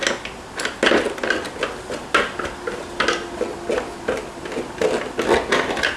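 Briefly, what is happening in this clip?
Hand screwdriver driving the screws back into the housing of a 3M Cantata 700 tape cartridge: a run of small clicks, taps and scrapes of the driver and screws.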